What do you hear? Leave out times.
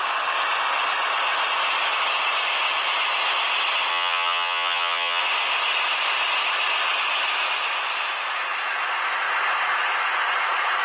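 Piko V 200 model diesel locomotive and its train running along model railway track.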